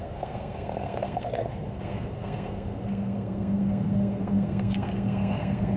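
A motor's steady low hum, growing louder about halfway through, with a few faint clicks and knocks.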